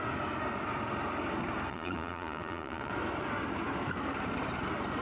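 Tractor engine running steadily on the move, heard from on board as a loud, even rumble and rush.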